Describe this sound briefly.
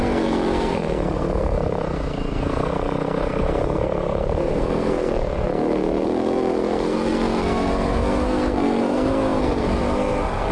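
Snow bike's dirt-bike engine under load while riding, its revs rising and falling continually over the rumble of the track and wind.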